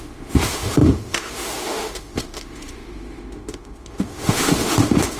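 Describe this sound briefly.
Cardboard shipping box handled and turned over on a wooden table.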